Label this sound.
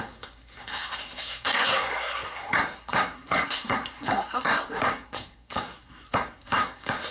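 cleaver chopping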